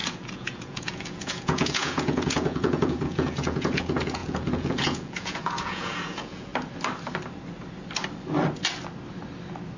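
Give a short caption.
A plastic-and-cardboard retail package being handled and worked open by hand: a steady run of clicks, crinkles and scrapes.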